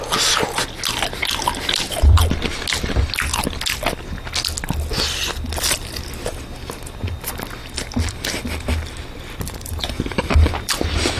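A person chewing and biting into oven-roasted cheese chicken close to the microphone, with many sharp, irregular crunches of the crisp coating.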